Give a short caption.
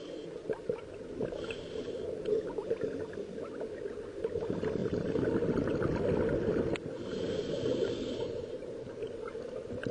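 Scuba divers breathing through their regulators underwater.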